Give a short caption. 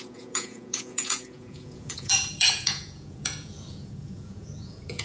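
Metal spoon clinking against a glass bowl as pickled vegetables are stirred.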